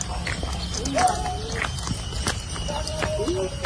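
Footsteps on a dry dirt path strewn with leaves, several sharp irregular crunches and scuffs, with faint short calls or voices in the background.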